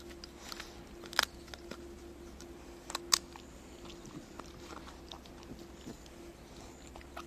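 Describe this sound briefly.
Shiba Inu chewing and crunching stock-boiled chicken carcass bones: irregular sharp cracks of bone breaking between its teeth.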